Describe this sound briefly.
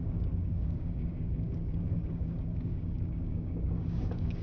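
Fishing boat's engine running with a steady low hum, with water washing along the hull and wind on the microphone.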